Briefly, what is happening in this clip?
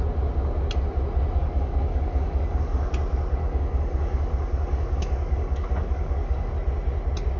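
TasRail diesel locomotives 2051 and 2054 hauling a coal train past.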